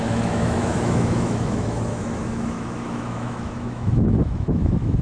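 A motor vehicle's engine runs close by with a steady hum and road noise. From about three and a half seconds in, the hum gives way to wind buffeting the microphone.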